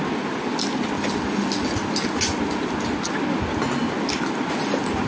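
Fingers scraping a stainless-steel bowl and then kneading rice with dal on a steel plate: soft squishing with scattered small clicks of fingertips against the metal, over a faint steady hum.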